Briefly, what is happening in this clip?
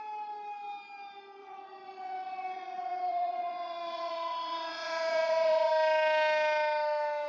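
Federal Signal 2001-130 electromechanical rotating siren winding up fast to a steady tone.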